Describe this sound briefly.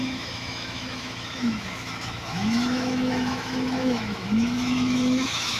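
Truck-mounted concrete pump running as it pumps concrete. Its engine and hydraulic note rises, holds.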